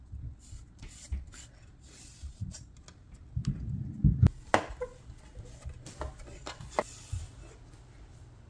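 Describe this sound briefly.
Hands working a plastic paper towel holder bar and its double-sided mounting tape on a countertop.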